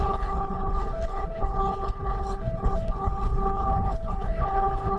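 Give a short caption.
Fire engine's two-tone siren switching back and forth between two pitches, heard from inside the cab, with the truck's engine running beneath it.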